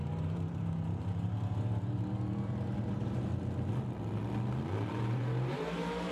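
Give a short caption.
Drag race car engines running loud and steady at the starting line.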